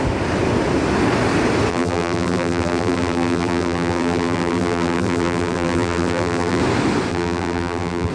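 Sea surf washing in steadily, with wind buffeting the microphone.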